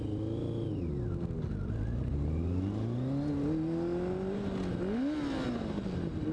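Motorcycle engine accelerating, its pitch falling and then climbing. It pulls through quick upshifts in the second half, the pitch dropping sharply at each shift and climbing again.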